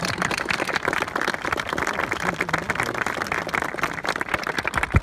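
Crowd applauding: dense, continuous clapping from many hands.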